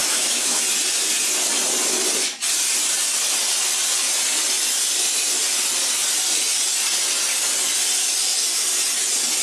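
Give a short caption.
Compressed-air Schutz (underbody coating) gun spraying rocker panel stone-chip coating from a can: a steady loud hiss of air and spray.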